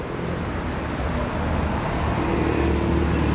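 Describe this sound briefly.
Street traffic, a car driving past with its engine hum and tyre noise.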